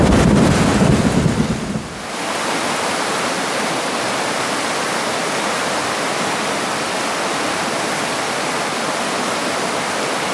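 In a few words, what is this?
stream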